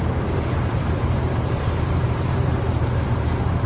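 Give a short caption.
Cargo ship passing under way: a steady low drone from its engine and propeller, with the wash churning at the stern.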